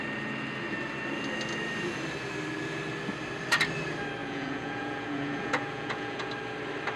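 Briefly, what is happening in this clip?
Doosan DX140W wheeled excavator's diesel engine running under working load, its pitch rising and falling as the bucket digs. Scattered clicks and knocks of rocks and soil against the steel bucket.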